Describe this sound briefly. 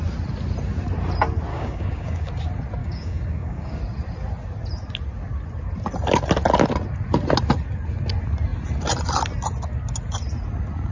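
Roasted multani mitti (Fuller's earth clay) pieces being broken and crunched, heard as a few short clusters of sharp crackling clicks.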